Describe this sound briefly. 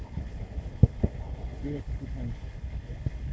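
Footballs being kicked and struck during goalkeeper practice: sharp thuds at irregular intervals.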